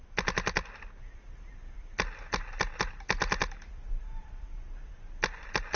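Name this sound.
paintball marker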